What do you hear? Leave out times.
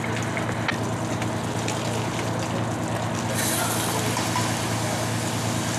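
Steady diesel engine drone, with hose water spraying on the burning garbage truck.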